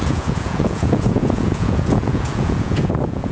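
Wind buffeting the microphone: a loud, low rumble that swells and dips in gusts.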